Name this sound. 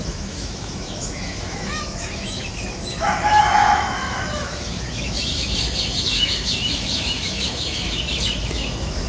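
rooster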